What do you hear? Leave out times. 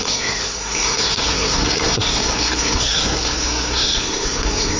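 Forest ambience: a steady high insect buzz with scattered short bird chirps. Close by, low rustling and a couple of sharp clicks from a green monkey handling and eating food on a log.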